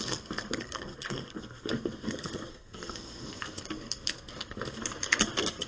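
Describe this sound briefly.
Plastic bagging crinkling and many light clicks and rattles of small plastic game pieces as bagged parts are handled and pressed into the compartments of a board-game box insert.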